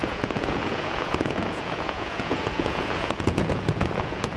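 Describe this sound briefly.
Fireworks display: aerial shells bursting one after another over a dense, continuous crackle.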